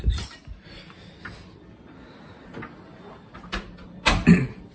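Scattered short knocks and clicks, about half a dozen, the loudest a close pair about four and a half seconds in.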